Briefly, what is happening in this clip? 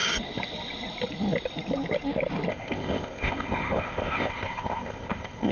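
Underwater sound of a scuba diver's regulator.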